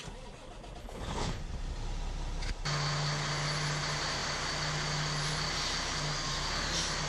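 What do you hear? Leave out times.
A Ford dump truck's engine starting.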